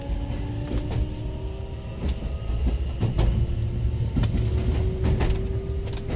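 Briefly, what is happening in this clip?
Electric commuter train pulling away, heard from inside the car.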